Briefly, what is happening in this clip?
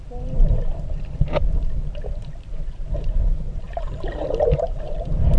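Underwater sound picked up by an action camera while snorkeling: muffled sloshing and gurgling of water with a low rumble.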